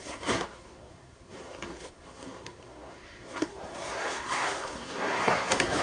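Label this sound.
backpack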